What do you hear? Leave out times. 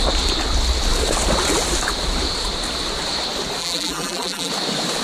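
Small shallow stream running over stones and gravel, a steady rush of water.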